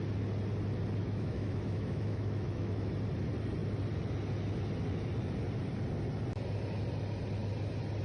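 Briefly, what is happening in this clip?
Turboprop aircraft heard from inside the cabin: the engine and propeller make a loud, steady drone with a strong low hum.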